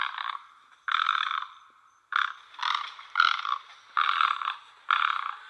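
Great egret giving a series of harsh, rasping calls, seven in quick succession, each about half a second long and roughly a second apart.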